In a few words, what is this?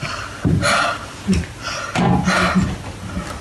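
breathing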